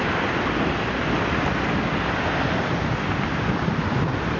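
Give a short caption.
JAS 39 Gripen fighter's single Volvo RM12 turbofan on landing approach, a loud, steady jet rush.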